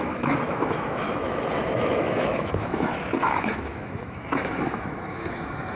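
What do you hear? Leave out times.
Skateboard wheels rolling on smooth concrete, broken many times by sharp clacks of the board popping and landing.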